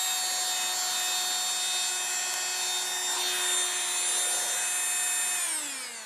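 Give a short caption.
Dirt Devil Ultra hand vacuum running steadily with a high motor whine.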